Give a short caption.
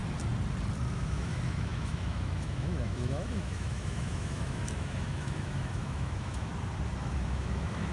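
Street traffic: a steady hum of cars and motorbikes on the road.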